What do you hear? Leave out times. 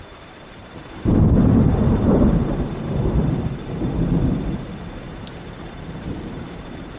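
Thunderstorm ambience.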